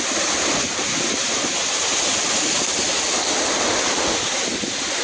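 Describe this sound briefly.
Strong hurricane wind, about 40 mph with gusts to 60, rushing through palm trees as a steady roar.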